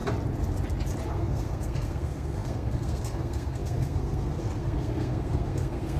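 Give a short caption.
Small wood fire crackling faintly under a cooking pot and kettle, over a steady low rumble.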